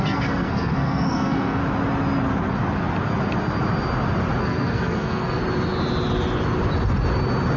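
Electric RC model plane's motor and propeller giving a thin, steady high whine in flight, which dips briefly in pitch about two-thirds of the way through, over a steady rumble of wind on the microphone.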